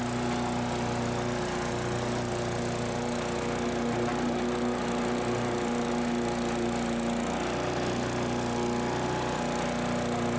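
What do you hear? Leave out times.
Briggs & Stratton 550e single-cylinder gas engine on a walk-behind push mower, running at a steady speed while cutting grass.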